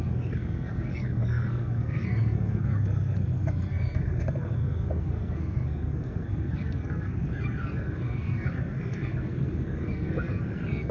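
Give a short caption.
Outdoor background: a steady low rumble with many faint, scattered bird chirps over it.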